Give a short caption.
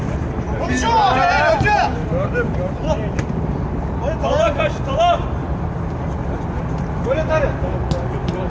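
Players shouting and calling out to each other during play, with a few sharp thuds of a football being kicked.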